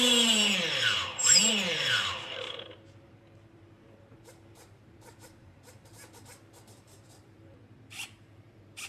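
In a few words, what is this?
brushless motor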